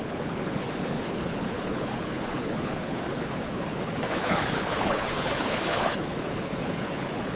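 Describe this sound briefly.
Steady rush of a fast-flowing river, an even hiss with no clear breaks.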